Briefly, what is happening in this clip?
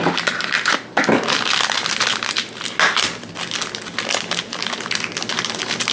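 A small foil blind bag crinkling and crumpling in the fingers as it is opened, with a few sharper crackles.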